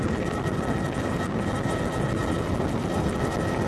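Helicopter in flight: steady engine and rotor noise, with two steady high whining tones over it.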